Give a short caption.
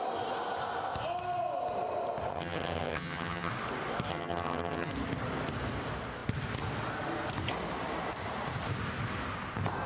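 Basketballs bouncing on a hardwood gym court, with many sharp knocks through the stretch, over background chatter in the hall.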